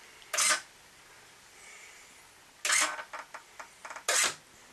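A high-torque ProModeler model-aircraft servo whirring in three short bursts as it swings a wing flap through a Rotary Drive System, with a few light clicks between the last two bursts.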